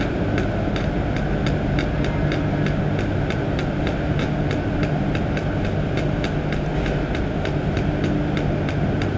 A strange weird unusual electric problem on this tower. I never heard this again.
Rumelange, Luxembourg, May 2015